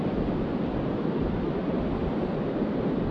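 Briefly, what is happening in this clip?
Steady rush of fast-flowing river water, with some wind on the microphone.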